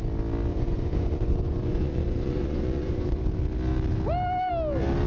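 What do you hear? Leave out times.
KTM 1290 Super Duke GT's V-twin engine, running a remapped ECU, pulling steadily at speed.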